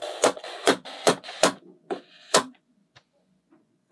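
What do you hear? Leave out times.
Small magnetic balls snapping together in sharp clicks at an irregular pace, with a few short stretches of the balls rattling against one another.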